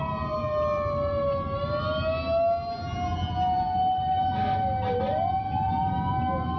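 Several fire truck and ambulance sirens wailing at once, their pitches gliding up and down out of step with each other, over the rumble of truck engines passing close by.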